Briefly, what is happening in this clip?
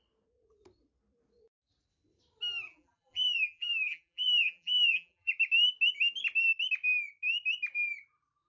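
Thick-billed white-eye (opior paruh tebal) singing.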